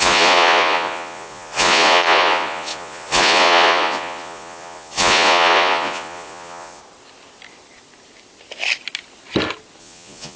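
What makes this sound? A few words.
pistol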